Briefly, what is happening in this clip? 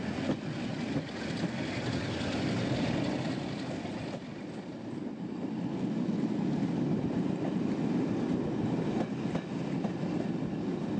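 Loco-hauled passenger train hauled by Class 47 diesel locomotives running, heard from an open carriage window: steady rumble and wheel clatter on the rails.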